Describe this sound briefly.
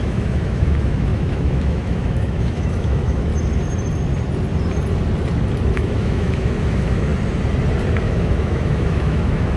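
Steady road traffic noise from passing vehicles.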